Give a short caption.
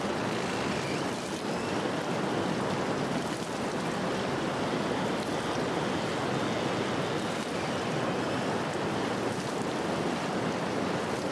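Steady heavy rain falling, an even downpour hiss that does not let up.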